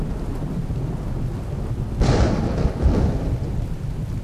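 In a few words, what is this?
thunderstorm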